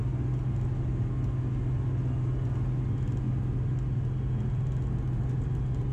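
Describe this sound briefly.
Farm vehicle's engine running steadily with a deep, constant hum.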